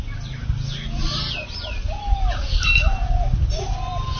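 Birds calling: quick high chirps, then from about two seconds in a run of short, slightly arched mid-pitched notes, over a low background rumble.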